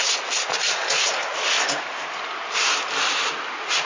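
Gloved hands handling a length of black stovepipe, with rustling and rubbing and two light knocks in the first half.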